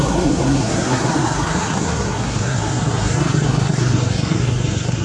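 A steady engine hum that grows louder about two and a half seconds in, as of a motor vehicle or aircraft passing.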